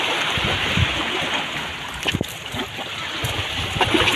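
Small sea waves washing and splashing against shore rocks, with one short knock about two seconds in.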